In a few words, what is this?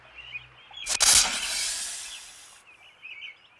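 snake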